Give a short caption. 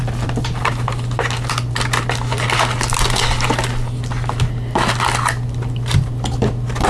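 Plastic wrapping and foil trading-card pack wrappers from a 2018 Panini Playoff mega box crinkling and tearing, in many scattered sharp crackles, over a faint steady low hum.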